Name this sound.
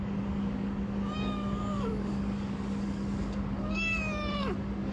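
cat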